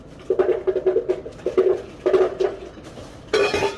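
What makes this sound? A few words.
ice cubes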